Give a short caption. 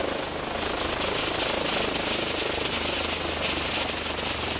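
Helicopter idling on the ground with its main rotor turning: a loud, steady rotor and turbine-engine noise with a high whine over it.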